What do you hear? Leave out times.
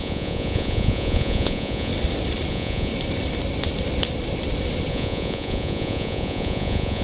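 Large open fire burning steadily: a continuous rushing noise with scattered crackles and snaps.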